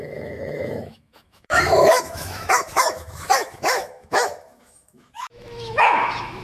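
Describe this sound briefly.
Dogs barking and growling in short, separate bursts that change abruptly several times.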